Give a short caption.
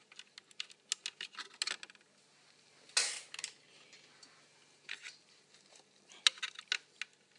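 Small screwdriver clicking and scraping on the metal screws of a laptop CPU heatsink as they are undone. The ticks and taps are scattered and irregular.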